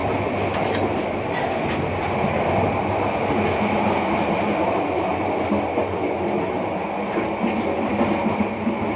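A train running along the track: a steady rumble with some wheel clatter.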